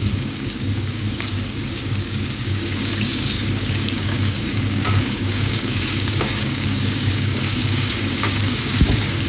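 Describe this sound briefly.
Asparagus, cherry tomatoes and red onion sizzling in oil in a frying pan: a steady frying hiss with scattered small pops, over a steady low hum.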